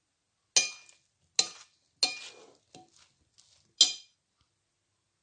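A spoon stirring chopped fruit salad in a glass mixing bowl, knocking against the glass: five sharp clinks, each with a short glassy ring, spread over about three seconds.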